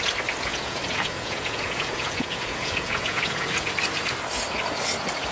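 Several dogs eating grilled fish from a woven bamboo basket: many small, irregular wet clicks and crunches of chewing and licking over a steady hiss.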